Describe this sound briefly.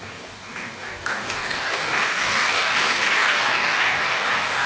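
A crowd applauding.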